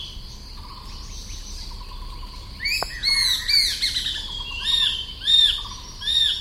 Zhonggua Rd., 桃米里 - Birds singing
Bird sounds
Binaural recordings
Sony PCM D100+ Soundman OKM II
Puli Township, Nantou County, Taiwan, 6 May, 06:18